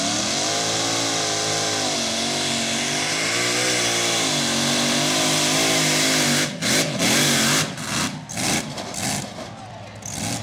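Supercharged engine of a two-wheel-drive pulling tractor running flat out under the load of a pulling sled, its pitch wavering up and down as the front wheels lift. About seven seconds in the sound cuts in and out sharply several times, then drops away.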